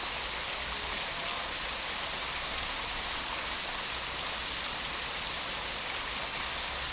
essen, hohe domkirche, fountain
Nahe der Domkirche. Die Kaskade eines Brunnens auf drei Ebenen. Im Hintergrund die Geräusche eines Kindes das Verstecken mit seinem, Vater spielt.
A cascade of a 3 level fountain close to the church. In the distance a child playing hide and seek with his father. Recorded on a slight windy day in the early afternoon.
Projekt - Stadtklang//: Hörorte - topographic field recordings and social ambiences
Essen, Germany, 31 May 2011